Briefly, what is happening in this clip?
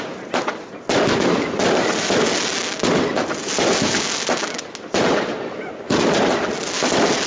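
Aerial fireworks display.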